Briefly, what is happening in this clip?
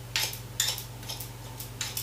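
Hairdressing scissors point cutting into a pigtail of hair.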